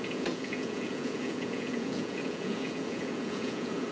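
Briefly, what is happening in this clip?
Brewed coffee draining from a paper drip filter into a glass server, a steady trickling fill.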